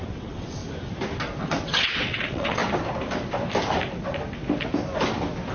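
Pool balls knocking and clicking together as they are gathered from the table's pockets and ball return and racked after a frame. An irregular run of sharp clacks starts about two seconds in, the first one the loudest.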